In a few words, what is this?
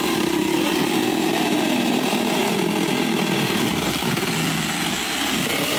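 chainsaw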